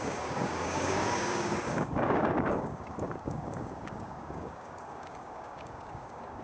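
Outdoor traffic noise with wind buffeting the microphone. A louder swell about two seconds in, like a vehicle passing, then a steadier, quieter hum of traffic.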